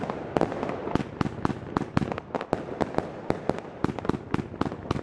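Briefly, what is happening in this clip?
Magnum Backfire Rudebox 100-shot firework compound cake firing.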